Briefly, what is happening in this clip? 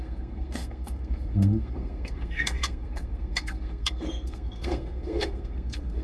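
Metal spoon clinking and scraping against a glass food container, many light clicks scattered through, over a steady low hum.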